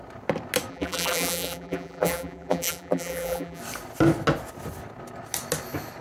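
Omnigrid acrylic quilting ruler being shifted and set down on a cutting mat: a series of sharp clicks and knocks, the loudest a little past four seconds in, with a brief rasping slide about a second in.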